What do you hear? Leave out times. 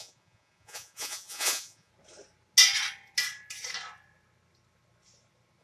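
Scattered clinks and knocks against a stainless steel stockpot as onions, tomatoes, dried lemons and a chili are put into the rice, coming in short clusters with gaps between.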